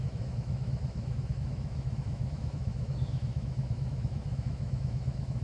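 Motorcycle engine running with a steady low rumble.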